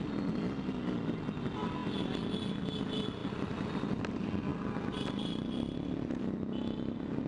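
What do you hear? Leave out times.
Motorcycle engine running under way in traffic.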